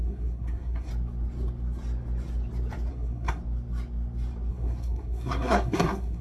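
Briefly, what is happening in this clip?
Small clicks and rubbing of metal screws being fitted through a wooden handsaw handle.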